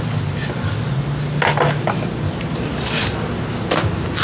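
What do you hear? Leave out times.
A few light knocks, clicks and rustles from a Mitsubishi Strada front grille being handled and laid down on the ground, over a steady low hum.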